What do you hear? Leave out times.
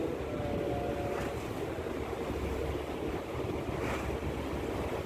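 Steady rumble and rush of a ro-ro ferry under way across a lake, with water noise and wind on the microphone. A few faint knocks come through.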